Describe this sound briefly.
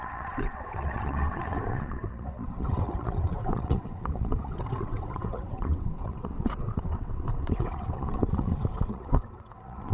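Underwater sound through a camera housing.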